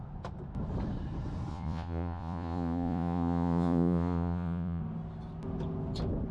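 A road vehicle passes by, growing louder to a peak about three and a half seconds in while its engine pitch slides downward as it goes past, over a steady low rumble. A few light clicks come near the start and near the end.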